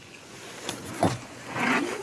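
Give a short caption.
Scattered brief splashes and clicks of a hooked rainbow trout being played close to a boat, with the knocks and clinks of rod, reel and landing net.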